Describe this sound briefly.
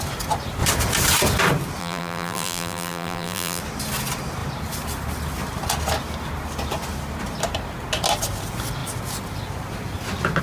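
Scattered clicks, taps and knocks of thin aluminium sheet panels and a plywood template being handled and set down on the pins of a wooden jig, and of wing nuts being fitted. A few louder sharp knocks stand out among the light clicks.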